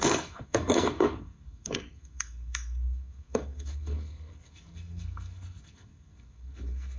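Rustling and crinkling as makeup items are handled, strongest for about a second near the start, followed by a scatter of small clicks and light knocks.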